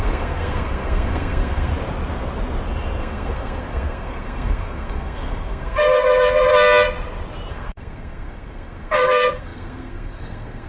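A vehicle horn honks for about a second, then once more briefly about three seconds later, over a steady low road and traffic rumble.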